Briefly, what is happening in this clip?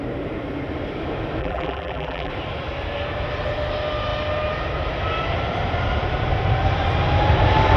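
A Boeing 777's twin turbofan engines spooling up to takeoff thrust.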